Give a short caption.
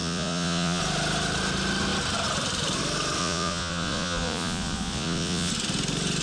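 Small go-kart engine running close by, its pitch rising and falling over and over as the throttle opens and closes through the corners.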